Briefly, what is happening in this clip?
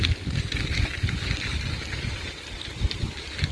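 Bicycle tyres rolling over a gravel trail, with a low wind rumble on the microphone.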